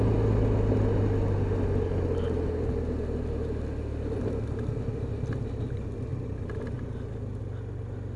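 Touring scooter's engine droning under wind and road rush, heard from the rider's seat, growing gradually quieter as the ride slows.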